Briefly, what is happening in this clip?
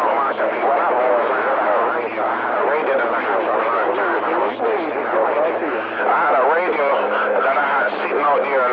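A distant station's voice coming in over an AM radio receiver, band-limited and hard to make out.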